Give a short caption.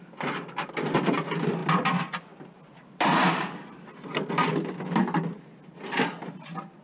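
Plastic milk jugs, bottles and scrap being shifted and pulled out of a packed car's cargo area.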